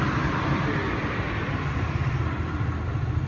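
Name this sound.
traffic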